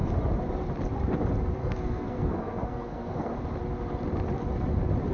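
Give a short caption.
Wind buffeting the microphone on a moving electric bicycle, a steady low rumble.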